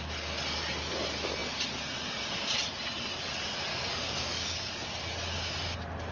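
Aerosol spray cleaner hissing in one long burst of about six seconds onto the face of a new brake rotor, washing off its shipping oil, then cutting off suddenly near the end. A few light ticks sound during the spray.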